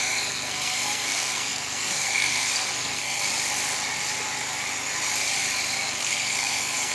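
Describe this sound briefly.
Sheep-shearing machine running steadily, its handpiece cutting through a sheep's fleece.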